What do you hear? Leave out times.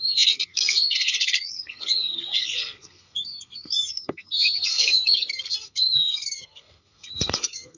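A flock of gulls keeps up harsh, screechy calling with short high cries.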